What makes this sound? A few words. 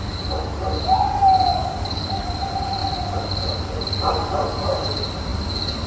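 cricket chirping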